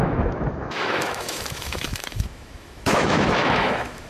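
Tannerite packed in a watermelon detonating when hit by a .308 rifle shot: the echoing rumble of one blast dies away, scattered crackles follow, then a second sudden loud blast about three seconds in fades out over about a second.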